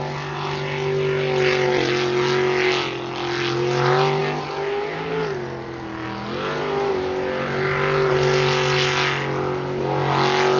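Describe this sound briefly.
Jet sprint boat engine running hard at high revs around the course. Its pitch holds steady and dips briefly several times.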